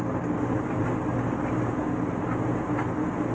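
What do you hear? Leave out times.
Steady low hum and hiss of background noise, with a few faint clicks scattered through.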